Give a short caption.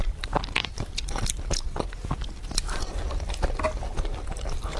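Eating at a table: a fork and spoon clicking and scraping on a plate, with chewing close to the microphone, over a steady low background rumble.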